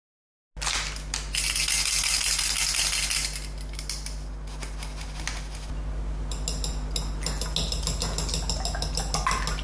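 A second of silence, then flour being sifted through a metal sieve, a dense rapid rattling. Later a fork beats egg yolks in a glass bowl, with quick light clicks against the glass.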